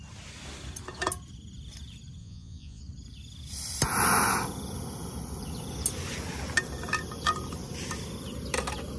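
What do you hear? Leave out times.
Water poured from a small camping kettle into a steel cup, over the steady hiss of a portable gas canister stove.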